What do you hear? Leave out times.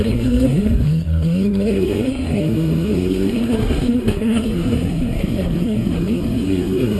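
Mazda RX-7's 13B rotary engine at full effort, heard from inside the cabin: its pitch rises and falls repeatedly as it revs through the gears.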